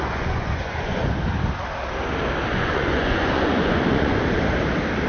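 Ocean surf washing onto a sandy beach, with wind rushing over the microphone; the wash swells louder in the second half.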